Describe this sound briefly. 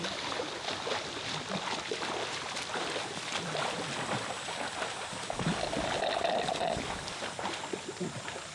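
A swimmer doing front crawl in a pool.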